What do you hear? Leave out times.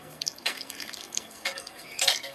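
Dishes and cutlery clinking: a scatter of sharp clinks and knocks.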